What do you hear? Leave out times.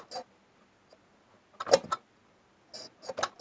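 Sharp, irregular ticks of a spark plug snapping across its gap as a British Seagull 40 Plus outboard is turned over by hand during a spark check; the plug is sparking well.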